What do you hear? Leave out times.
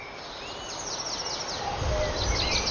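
Outdoor ambience fading in from silence.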